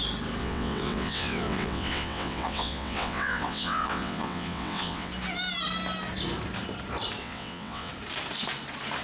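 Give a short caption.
Kittens playing, with light scrapes and knocks of paws on a plastic feed sack and a concrete floor.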